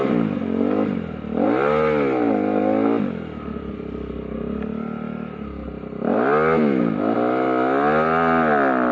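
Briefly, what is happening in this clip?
An engine revving up and down over and over, its pitch climbing and falling in waves.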